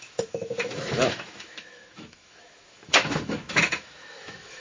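Handling noises from a heavy clay pot being lifted up: a few sharp knocks, then a rattle about three seconds in, with short voice sounds between.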